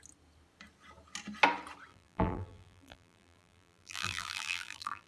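Milk poured from glasses into a stainless steel saucepan, with a splashing pour at the start and another about three and a half seconds in. Two sharp knocks in between, around one and a half seconds in, as a glass is handled against the pan or counter.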